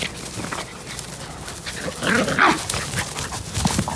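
Puppy and small dog play-fighting, giving short vocal noises, with a sharp high yelp about two and a half seconds in.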